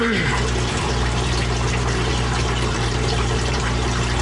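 Steady trickle of water from an aquaponics system over a constant low hum. A brief wavering, falling sound comes right at the start.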